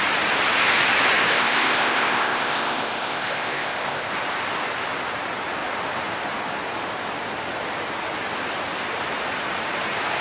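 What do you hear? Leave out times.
Wind blowing through a field of flowers and grass.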